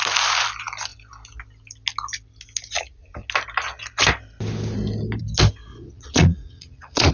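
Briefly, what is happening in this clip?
Thick glossy slime, mixed with clay and glitter, being stretched, folded and pressed by hand: irregular sharp pops and crackles with stretches of squishy crackling and a couple of short pauses.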